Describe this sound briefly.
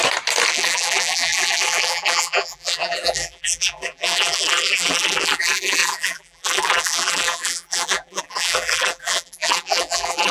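Crinkly plastic wrapping of roasted seaweed snack packs rustling and tearing as it is handled and opened, in irregular stretches with short pauses.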